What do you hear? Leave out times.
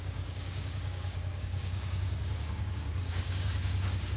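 Honda NT700V Deauville's V-twin engine idling steadily with a low, even drone.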